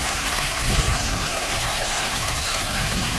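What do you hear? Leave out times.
River rapids rushing over rocks: a steady wash of water noise.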